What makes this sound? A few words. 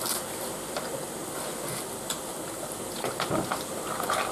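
cutlery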